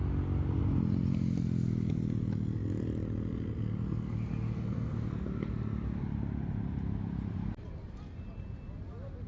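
A motor vehicle engine running close by in city street traffic, a low steady hum that swells about half a second in, then falls away suddenly near the end, leaving quieter traffic noise.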